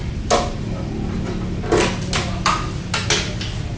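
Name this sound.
circuit board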